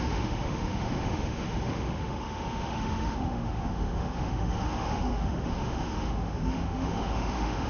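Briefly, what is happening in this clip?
Dirt-track stock car's engine running hard, heard from inside the cockpit, loud and continuous.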